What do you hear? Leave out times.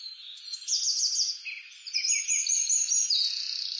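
A dense chorus of small calling animals, many high chirps and fast trills overlapping, birds among them.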